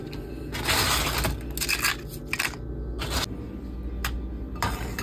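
Crisp fried tortilla pieces crackling and crunching as they are handled and laid on a plate: a series of short crackles, the longest about half a second in.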